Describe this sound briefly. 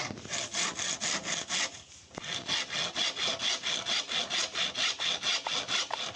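Handsaw sawing across a bamboo tube in quick, even back-and-forth strokes.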